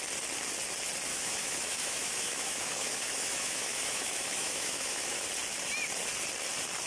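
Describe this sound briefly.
Heavy rain pouring steadily, an even, unbroken hiss of downpour on the road, leaves and roofs.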